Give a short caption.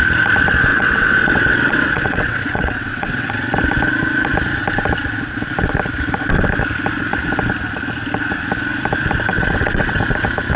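Yamaha TT-R125 dirt bike's air-cooled single-cylinder four-stroke engine running at low trail speed, with frequent knocks and rattles from riding over rough ground.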